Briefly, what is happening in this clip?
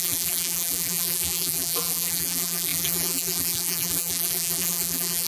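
Vegetable pieces frying in hot oil in a metal kadai, a steady sizzle, with short clicks of the spatula stirring against the pan now and then.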